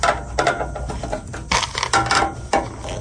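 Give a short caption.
Hands handling and fitting parts of a tube amplifier kit: scattered light clicks, taps and rustles.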